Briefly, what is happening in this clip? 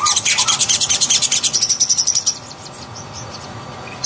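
A caged sogon (sogok ontong), a sunbird, singing long runs of rapid, high chirping trills, with two short pauses.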